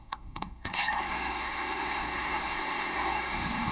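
A few faint clicks, then one sharp, loud click with a short ringing tail about a second in, followed by a faint steady hum.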